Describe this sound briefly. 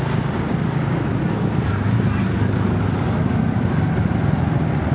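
Small motorcycle engine running at low road speed in slow traffic, a steady drone whose pitch rises and falls with the throttle, over the hum of surrounding street traffic.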